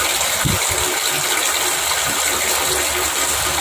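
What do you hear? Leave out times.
Steady rushing noise with a few low thumps.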